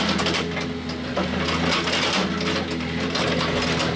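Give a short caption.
Volvo EW55B wheeled excavator's diesel engine running steadily under load while its bucket digs and scrapes through rocky soil, with frequent knocks and clatter of stones against the steel bucket.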